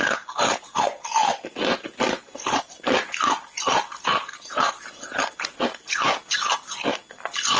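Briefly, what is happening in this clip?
Hard clear ice cubes being bitten and crunched between the teeth.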